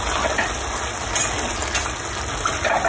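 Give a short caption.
Meat sauce sizzling in a stainless steel pan while a wooden spoon stirs it, with scattered scrapes and knocks of the spoon.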